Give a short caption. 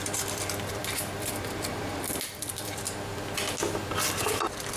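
Chef's knife cutting garlic cloves on a wooden chopping board.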